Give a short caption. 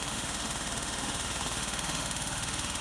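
Helicopter running steadily: loud, unbroken engine and rotor noise with a fast, even low throb from the blades.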